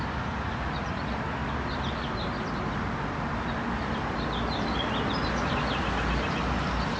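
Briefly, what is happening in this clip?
Steady hum of distant traffic with small birds chirping in short, high notes over it again and again.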